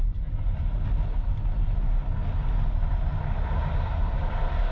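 Car driving along a rough dirt track, heard from inside the cabin: a steady low engine and road rumble, with the road noise growing louder over the last couple of seconds.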